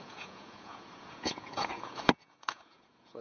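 A plastic air-intake pickup tube being handled: a faint rustle, then a few sharp plastic clicks from about one and a half seconds in, the third the loudest.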